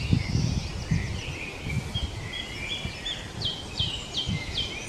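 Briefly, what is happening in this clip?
Small birds chirping and twittering over a steady background hiss.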